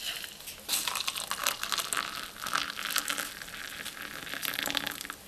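Hot water poured from a metal pot into a plastic mug, a steady splashing trickle that starts about half a second in and fades near the end.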